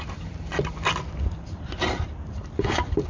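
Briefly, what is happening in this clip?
A rod scraping and prodding through thick, packed EGR soot inside a split diesel intake manifold, with scattered scrapes and clicks against the metal.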